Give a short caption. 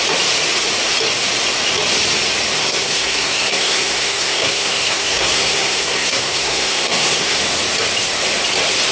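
Sock-knitting machines running.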